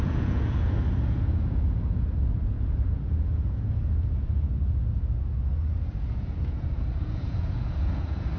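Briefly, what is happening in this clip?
Road traffic passing on a street: cars and a motorcycle going by in a few swells over a steady low rumble.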